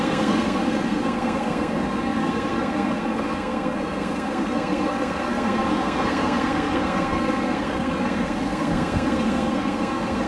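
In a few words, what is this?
wind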